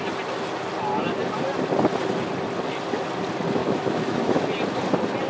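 Motorboat under way on a river: a steady engine drone with water rushing along the hull and wind on the microphone. The sound drops out briefly near the end.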